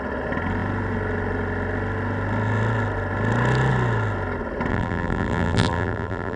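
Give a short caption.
Quad ATV engine running steadily while riding.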